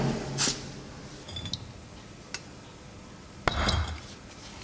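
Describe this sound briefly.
Metal clinks and knocks as a hydraulic bottle jack and steel press parts are handled and fitted under an axle housing.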